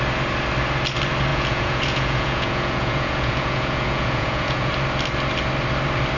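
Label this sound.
drain pump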